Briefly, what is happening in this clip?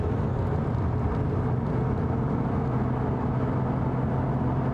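Car cruising at steady highway speed heard from inside the cabin: a steady engine drone with tyre and wind noise, no revving.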